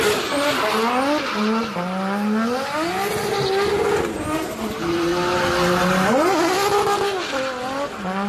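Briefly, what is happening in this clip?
Drift car sliding through continuous donuts.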